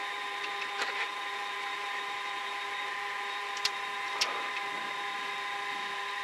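Cockpit noise of a Cessna Citation Encore C560 slowing on its landing rollout: a steady whine from its turbofan engines with several held tones, broken by a few short sharp knocks, about half a second in and again around three and a half and four seconds in.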